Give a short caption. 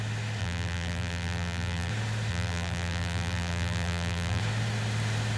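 Massey Ferguson 399 tractor's diesel engine running under load as it pulls a two-furrow plough through the soil: a steady low drone whose pitch drops a couple of times.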